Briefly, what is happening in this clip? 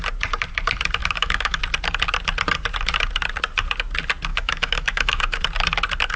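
Steady, continuous typing at a normal pace on an Archon AK87 hot-swap mechanical keyboard fitted with unlubricated Everglide Red 67g linear switches with switch films and Leopold white PBT keycaps: a dense, even stream of key clacks.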